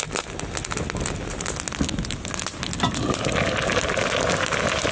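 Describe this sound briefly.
Wood campfire crackling, with sharp irregular pops all through.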